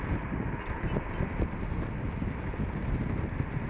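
Wind rushing in at an open car window and buffeting the microphone, over the steady road noise of the moving car.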